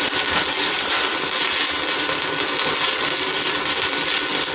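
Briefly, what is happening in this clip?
Stick (MMA) welding arc crackling steadily for the whole stretch as a Monolit electrode burns at about 150 amps on a DEKO 200 inverter welder; the arc holds without going out.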